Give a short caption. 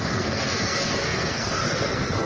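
Airbus A330-300 freighter's twin jet engines at taxi power: a steady, even roar with faint whining tones riding on top.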